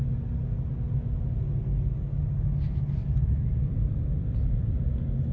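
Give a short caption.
Scion FR-S's flat-four engine and road noise heard from inside the cabin while the car is driven. There is a steady low engine hum whose pitch shifts now and then as the revs change.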